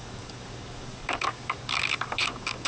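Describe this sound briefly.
Scattered clicks and light knocks of plastic trim and a hand tool being handled at a car's rear light cluster.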